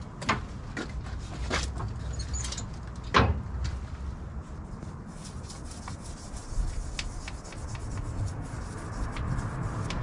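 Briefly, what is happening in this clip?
Brass wire brush scrubbing rust and stains off a Hardinge HC chucker lathe, wet with Hoppe's No. 9 solvent, in scratchy strokes that come and go. Several sharp knocks of metal parts or tools.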